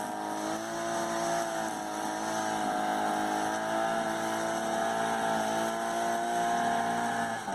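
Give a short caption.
Einhell GE-BC 43 AS petrol brush cutter's two-stroke engine running at high revs while its nylon line cuts grass.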